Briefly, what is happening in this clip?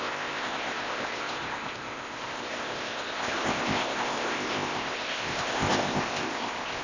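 Ocean surf.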